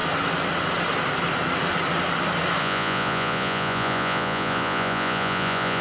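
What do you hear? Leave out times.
Heavy demolition excavator running steadily, its diesel engine and hydraulics a constant drone with an unchanging whine and no distinct crunches or impacts.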